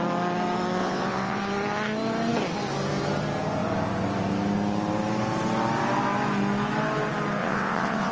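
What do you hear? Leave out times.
Touring race car engines at racing speed, their pitch climbing in long rises and dropping back between them as the cars pull up through the gears.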